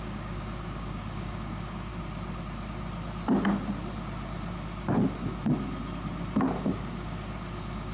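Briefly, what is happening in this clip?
Doosan DX225LC crawler excavator's diesel engine idling steadily, with short clunks of rocks being handled and knocked against each other and the ground.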